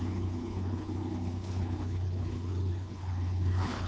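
Engine of a grass-cutting machine running outdoors, a steady low drone that swells a little near the end.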